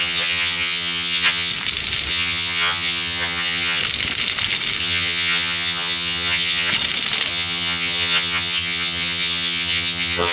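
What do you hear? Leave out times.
Chunks of fish frying in hot oil in a pan: a steady sizzle with fine crackling of spitting oil.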